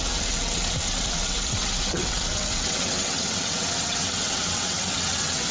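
Bone-in chicken thighs sizzling skin-side down in hot oil in a pot: a steady frying hiss, with one brief pop about two seconds in.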